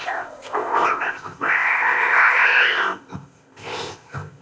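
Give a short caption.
Two cats fighting: several drawn-out, wavering yowls and growls.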